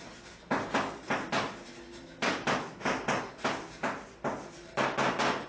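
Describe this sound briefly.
Chalk writing on a chalkboard: a run of quick, sharp taps and short scrapes in irregular clusters, with brief pauses between words and symbols.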